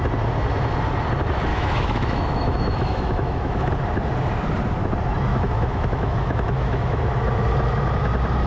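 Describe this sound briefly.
A motorcycle running, with steady wind rumble on the microphone as it rides through traffic.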